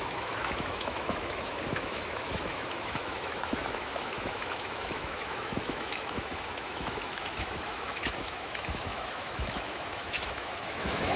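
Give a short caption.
Light rain dripping and scattered footsteps on a wet trail and wooden footbridge.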